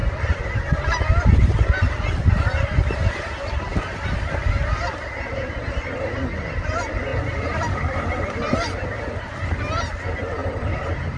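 A flock of geese honking, many short calls overlapping into a steady chatter, with some low rumbling in the first few seconds.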